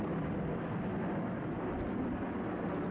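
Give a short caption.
Jet noise from a formation of CT-114 Tutor jets, each powered by a single J85 turbojet, passing overhead.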